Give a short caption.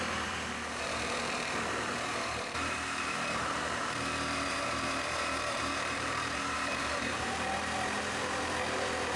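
Reciprocating saw with a bi-metal metal-cutting blade sawing steadily through thick angle steel, about 4 mm thick.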